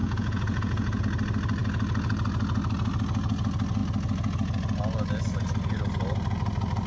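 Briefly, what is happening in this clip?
LS7 7.0-litre V8 in a 1967 Corvette idling steadily with an even, low rumble.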